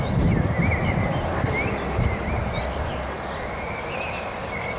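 Birds chirping in the background: scattered short, quick chirps, over a low outdoor rumble that eases after the first second or two.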